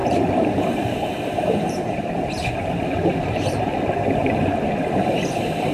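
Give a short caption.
Steady, muffled underwater noise in a diving pool, picked up by a submerged camera, with a few faint clicks.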